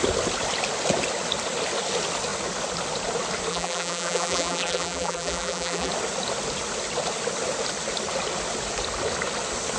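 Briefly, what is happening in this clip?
Stream water running steadily.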